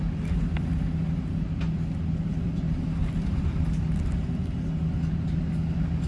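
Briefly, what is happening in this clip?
Cabin noise of an Airbus A350-900 taxiing: a steady low rumble with a constant hum from the Rolls-Royce Trent XWB engines at idle and the cabin air system, with a few faint knocks.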